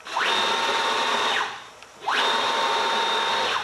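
CNC plasma table's gantry drive motors jogging the gantry at maximum hand speed, twice: each run is a whine that rises in pitch as it speeds up, holds steady for about a second, then falls away as it slows to a stop.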